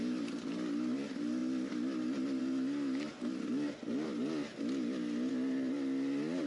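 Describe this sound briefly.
Beta 300 RR single-cylinder two-stroke enduro motorcycle engine revving up and down again and again under a constantly changing throttle, with several brief drops in level where the throttle is shut.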